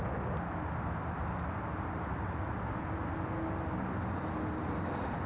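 Steady jet engine rumble from a CRJ regional jet's rear-mounted turbofans as it climbs out after takeoff, heard at a distance, with a faint hum running through it.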